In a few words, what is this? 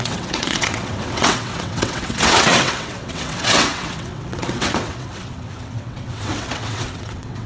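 plastic wrapping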